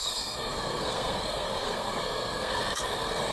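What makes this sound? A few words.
camping stove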